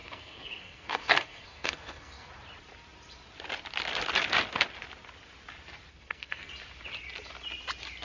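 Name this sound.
plastic wrap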